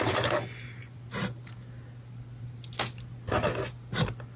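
Costume jewelry being handled: a second of rustling and scraping, then a few sharp little clicks as small metal pieces are picked up and set down.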